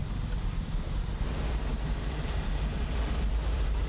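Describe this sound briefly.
BMW X5 SUV's engine running with a deep, steady sound, heard from outside the car.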